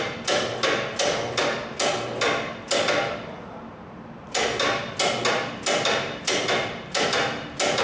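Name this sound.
hammer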